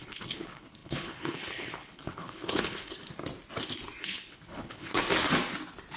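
Utility knife slitting the packing tape on a cardboard parcel, with hands scraping and handling the cardboard: irregular short scrapes and clicks, the loudest strokes about two thirds of the way through.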